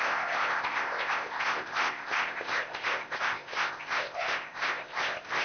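Theatre audience applauding. The scattered applause falls into rhythmic clapping in unison from about one and a half seconds in, at roughly two to three claps a second.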